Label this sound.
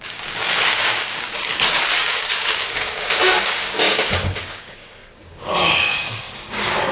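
wrapper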